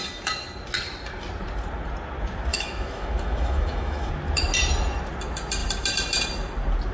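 Metal spoon clinking and scraping against a glass bowl while eating: a few separate clinks at first, then a quick run of them in the middle.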